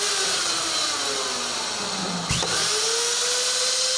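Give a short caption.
Router motor of a uPVC profile routing machine whining.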